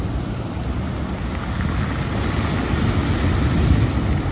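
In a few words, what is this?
ocean waves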